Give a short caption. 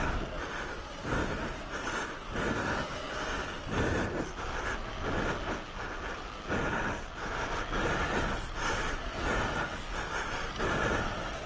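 Electric off-road bike being ridden over a bumpy dirt track: continuous clattering and rattling with irregular knocks, rising and falling in quick pulses as it goes over the bumps.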